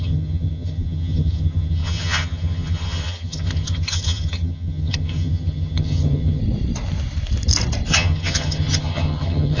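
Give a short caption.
Wind buffeting the microphone as a steady, uneven low rumble.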